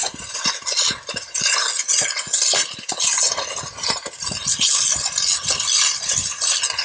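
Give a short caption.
BreachPen LTE thermal breaching rod burning as it cuts through a steel chain link, spitting sparks with a dense, irregular crackle.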